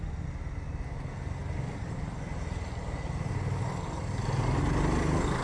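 BSA Gold Star 650's single-cylinder engine and exhaust running under way with a steady firing pulse. It gets louder about four and a half seconds in as the bike pulls harder.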